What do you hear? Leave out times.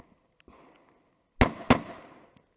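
Glock 19 9mm pistol firing in rapid strings: about fourteen loud, sharp shots in groups of two to six.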